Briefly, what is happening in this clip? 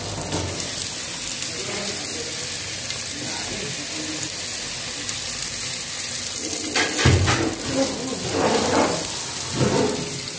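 Pork and aromatics sizzling as they are seared (sangkutsa) in a pot on the stove, with a kitchen tap running into a steel pot as vegetables are rinsed at the sink.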